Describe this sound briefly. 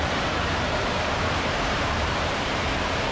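Steady rush of flowing water, a loud even roar that does not change.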